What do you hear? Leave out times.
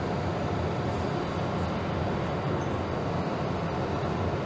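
Trenord double-deck electric train moving slowly along the platform, a steady rumble of wheels and running gear.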